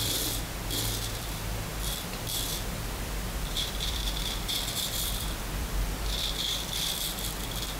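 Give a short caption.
Straight razor blade scraping through lathered beard stubble in a series of short strokes, a faint scratchy rasp with each pass.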